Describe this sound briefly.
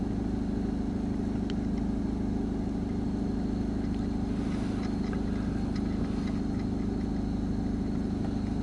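A car engine idling with a steady low hum, with a few faint ticks.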